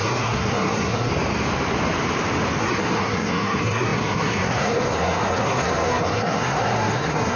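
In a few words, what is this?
traffic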